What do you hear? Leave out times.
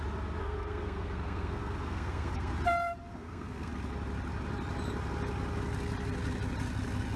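Diesel-electric locomotive engine running with a steady low rumble as it hauls a passenger train past.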